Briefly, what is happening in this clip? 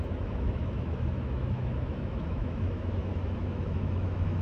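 Steady low rush of a flowing river, with light wind on the microphone and no distinct events.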